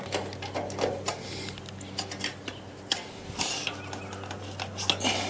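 Scattered small metallic clicks and scrapes of a screwdriver turning the slotted screws on a furnace vent cap's band clamp, over a steady low hum.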